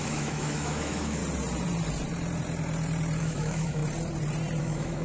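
Mahindra tractor's diesel engine running steadily as the tractor drives through water; its note rises a little about two seconds in.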